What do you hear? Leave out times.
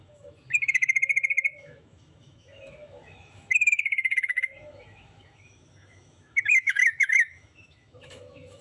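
Yellow-vented bulbul (trucukan) singing loudly: about fifteen short, bubbly phrases, many of them rapid stuttering strings of notes.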